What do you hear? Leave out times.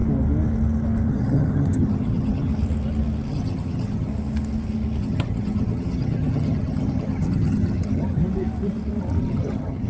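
Chevrolet C8 Corvette's V8 accelerating hard from a standing start.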